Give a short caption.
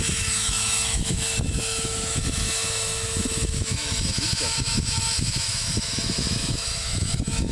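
Electric KDS 450 flybarless RC helicopter flying, its brushless motor and rotor giving a steady whine. The higher overtones swirl and shift as the helicopter changes height and distance.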